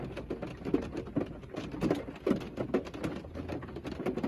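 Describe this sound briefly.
Rain pattering on a Mercedes car, heard from inside the cabin: a dense, irregular patter of drops that keeps on steadily.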